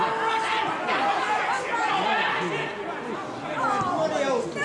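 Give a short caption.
Indistinct chatter: several people talking over one another, with no single clear voice.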